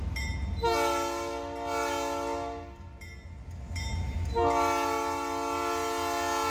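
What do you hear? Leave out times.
Diesel locomotive's air horn sounding a series of blasts.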